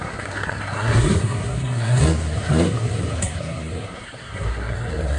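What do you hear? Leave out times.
Heavy semi-truck diesel engines pulling away and passing close by one after another, each rising and falling in a low swell of engine noise.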